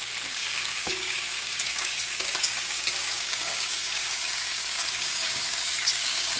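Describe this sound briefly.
Chicken pieces browning in hot oil in a stainless-steel skillet, a steady sizzling hiss, with a few light clicks of a fork against the pan as pieces are lifted out.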